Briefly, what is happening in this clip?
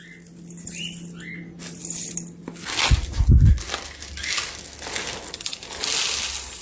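Cockatiels chirping in the background while steel food bowls clink and scrape on a tile counter.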